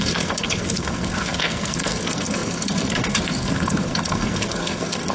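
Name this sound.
fire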